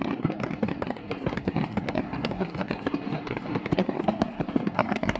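Fireworks display: a dense barrage of aerial shells bursting, many bangs and crackles overlapping in a rapid, unbroken run.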